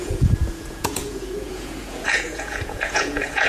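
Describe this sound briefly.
Cat crunching dry kibble.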